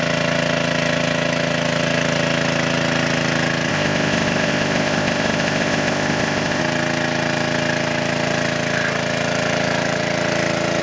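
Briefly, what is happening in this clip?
Engine of a large-capacity water pump running steadily at a constant drone.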